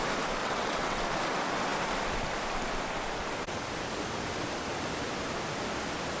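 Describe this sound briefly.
Rushing mountain creek, white water pouring over rocks in a steady hiss.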